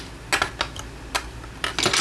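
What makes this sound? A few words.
handling clicks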